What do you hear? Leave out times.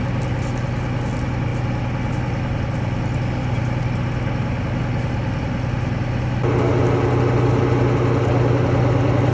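An engine idling with a steady low hum.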